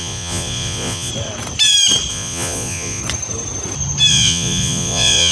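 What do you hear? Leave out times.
Insects trilling on one steady high note, with about eight short, descending chirps scattered over it.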